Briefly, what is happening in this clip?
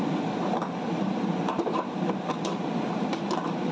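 Steady, loud machinery-like noise with scattered clicks and light knocks from hand work on a wooden cabinet fitted with casters.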